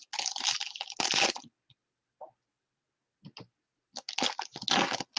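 Shiny foil wrapper of a pack of baseball cards crinkling and tearing as it is ripped open, in two bouts of crackling.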